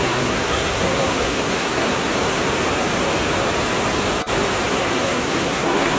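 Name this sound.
stream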